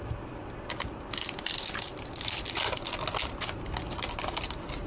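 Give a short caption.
A stack of trading cards being flicked through by hand.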